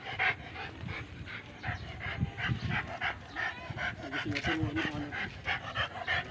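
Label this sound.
dog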